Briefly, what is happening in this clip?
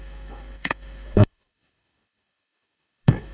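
Steady mains hum on a computer microphone line, broken by a few sharp clicks and knocks.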